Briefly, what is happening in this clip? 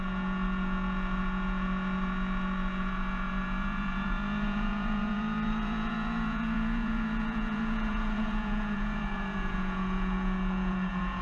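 Suzuki GSX-R sportbike's inline-four engine running under way at a steady cruise.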